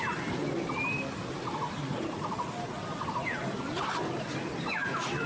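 Birds calling faintly, a short call repeated every second or two: a falling whistle followed by a few quick lower notes, with an occasional rising whistle between.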